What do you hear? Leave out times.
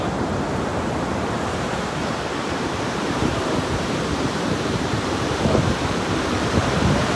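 Surf breaking and washing up onto a sandy beach in a steady rush.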